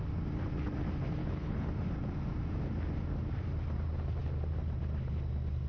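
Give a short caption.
Royal Enfield Continental GT 650's parallel-twin engine under hard acceleration.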